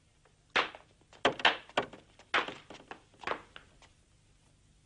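A man walking on crutches: a series of about seven irregular knocks and thuds as the crutches and feet strike the floor.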